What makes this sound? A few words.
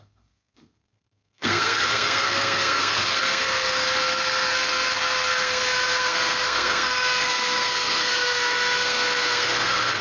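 drill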